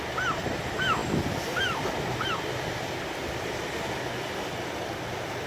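Gull chicks peeping: a string of short rising-and-falling calls, about one every half second, that stop about two and a half seconds in. Steady surf and wind noise runs underneath.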